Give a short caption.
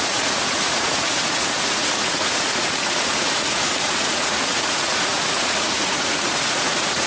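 Steady rain falling on garden plants and their large broad leaves: an even, unbroken hiss with no let-up.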